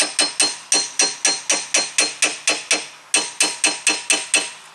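A hammer lightly tapping a replacement front brake caliper on a 2000 Nissan Maxima: sharp, ringing metal taps about four a second, with a short pause about three seconds in. The tapping shakes trapped air bubbles loose inside the caliper so they float up and out of the open bleeder during a gravity bleed.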